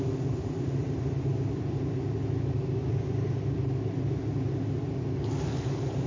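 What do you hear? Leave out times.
Steady low mechanical hum of an indoor pool hall's machinery.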